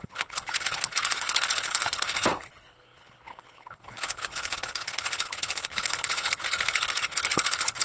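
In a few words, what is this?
typewriter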